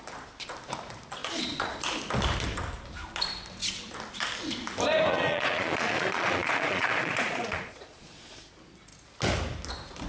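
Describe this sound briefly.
Two table tennis rallies: the ball clicking quickly back and forth off the bats and table.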